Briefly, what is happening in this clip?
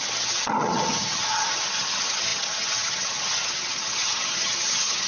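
Dosa batter sizzling on a hot tawa as a steel ladle spreads it in circles.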